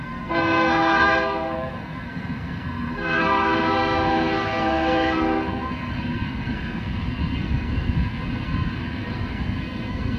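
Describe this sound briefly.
Train horn sounding four blasts, long, long, short, long.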